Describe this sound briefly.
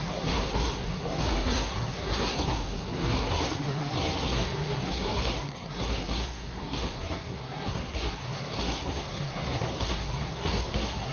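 Long freight train of container flat wagons, many running empty, passing close by at speed. Its wheels clatter in a steady rhythm over the rail joints.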